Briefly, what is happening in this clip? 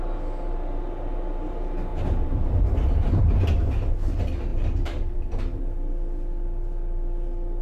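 Inside a 415 series electric train car at departure.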